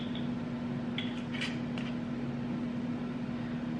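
Steady low hum of kitchen room noise, with a few faint light clicks and clinks of handling at the counter between about one and two seconds in.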